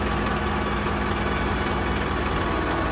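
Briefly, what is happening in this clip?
BÄR tail lift's electro-hydraulic pump running steadily as it raises the chequer-plate platform and folds it up closed.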